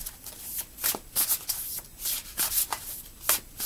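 A deck of tarot cards being shuffled by hand: a run of short card sounds at irregular spacing, two or three a second.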